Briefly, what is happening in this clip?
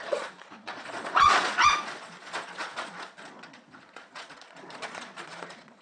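Two dogs scuffling over a cardboard paper towel tube on a plastic sheet: scrabbling paws, crinkling plastic and scattered knocks.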